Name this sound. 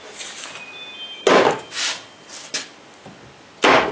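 milling machine head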